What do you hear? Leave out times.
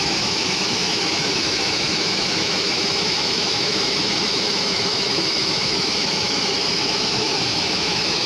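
Large band sawmill running, its blade sawing lengthwise through a mahogany log in a steady, loud, hissing whine with a low motor hum beneath.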